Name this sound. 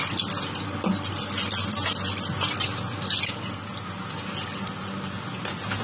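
ice and water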